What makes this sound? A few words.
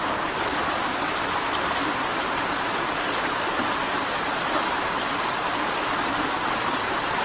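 rushing noise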